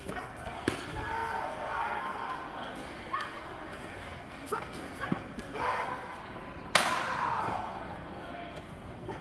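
Sharp slaps of padded sparring gloves and foot pads landing on protective gear, a few scattered hits with the loudest about six and a half seconds in, over voices and chatter in a large hall.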